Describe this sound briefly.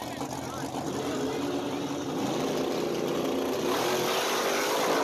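Drag-racing cars' engines.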